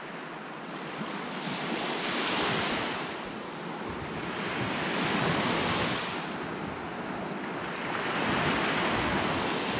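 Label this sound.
waves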